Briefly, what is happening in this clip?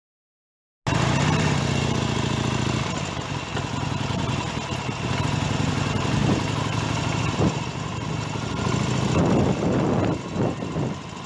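Motorcycle engine running as the bike is ridden along a road, heard from the bike itself with gusty wind noise on the microphone.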